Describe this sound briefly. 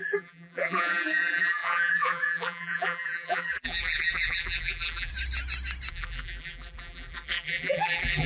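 Laughter.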